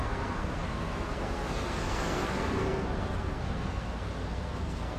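City street traffic: a steady low rumble of engines and tyres, with a vehicle passing close about two seconds in.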